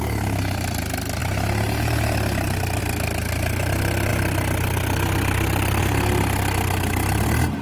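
Mahindra tractor's diesel engine running steadily while it pulls a tined cultivator through dry field soil. The level drops suddenly near the end.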